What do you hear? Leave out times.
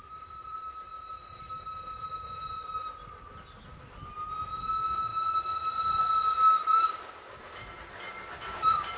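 Steam whistle of the narrow-gauge steam locomotive 11sm.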